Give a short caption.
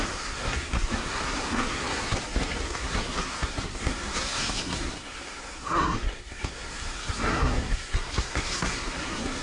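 Mountain bike descending a wet, muddy trail: a steady rush of wind and tyre noise.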